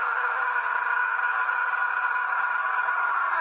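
A teenage boy's long, loud scream held at one steady pitch, cutting off suddenly at the end.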